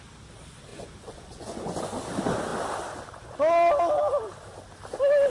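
Two loud wordless yells from a man fleeing, the first about three and a half seconds in and the second shorter near the end, after a rush of noise that builds for about a second and a half.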